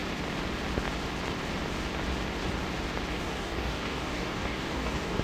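Steady low hiss of an old 16mm film soundtrack, with a couple of faint ticks.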